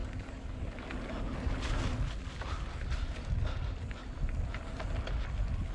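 Wind rumbling on the microphone over the clatter of a mountain bike riding a rough dirt trail, with many short rattles and knocks from the bike as it goes.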